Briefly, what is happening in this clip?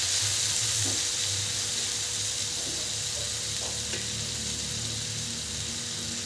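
Blended spice paste sizzling hard as it hits hot oil in an aluminium wok.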